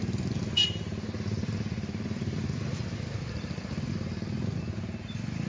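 Heavy truck's diesel engine running close by, a steady low engine note with a rapid beat. A brief sharp metallic click about half a second in.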